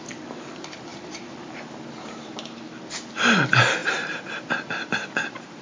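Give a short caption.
A toddler slurping and chewing instant ramen noodles.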